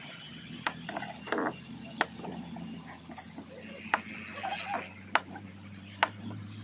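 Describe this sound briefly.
Kitchen knife cutting a block of canned luncheon meat on a plastic cutting board.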